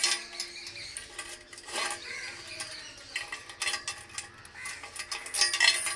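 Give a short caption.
Metal link dog chain clinking and rattling in irregular bursts as it is unhooked from a concrete post and handled.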